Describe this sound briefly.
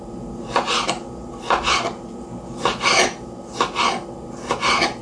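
Kitchen knife slicing ripe jackfruit on a plastic cutting board.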